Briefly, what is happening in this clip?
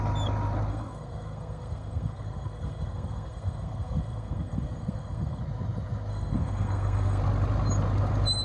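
Crawler bulldozer's diesel engine running steadily as the machine works soil, with short metallic clinks from its tracks.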